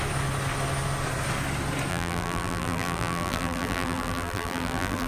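Tata 3118 truck's diesel engine running, heard from inside the cab as the truck drives along a rough dirt road; the steady drone drops to a lower pitch about three seconds in.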